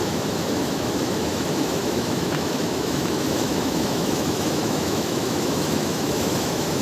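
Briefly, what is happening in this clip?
Fast mountain river rushing steadily past boulders at the bank.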